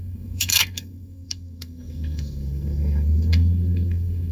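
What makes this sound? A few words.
drink can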